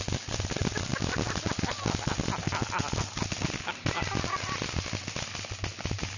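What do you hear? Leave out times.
Consumer firework crackling.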